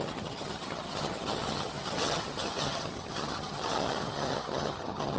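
Ground fountain firework spraying sparks with a steady hiss and fine crackling. It dies away just before the end.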